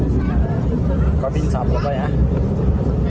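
Turboprop airliner's engines and propellers running with a steady low drone, heard from inside the passenger cabin, with voices over it.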